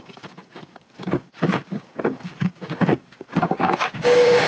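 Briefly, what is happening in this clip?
Scattered small clicks, taps and rattles of hands handling a plastic-bodied trim router, plywood plates and a wrench.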